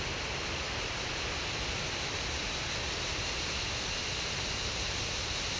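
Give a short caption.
Steady woodland background hiss picked up by a trail camera, with a steady high-pitched drone.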